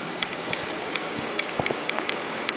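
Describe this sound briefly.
Kittens scuffling on carpet, with a cardboard carton sleeve rustling and scraping as one kitten wriggles along inside it. A few sharp knocks come through.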